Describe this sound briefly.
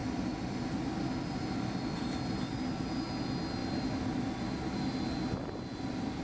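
Steady cabin noise of a Boeing 767 in flight, heard from a window seat by the wing: rushing air and the drone of its Rolls-Royce RB211 turbofan engines.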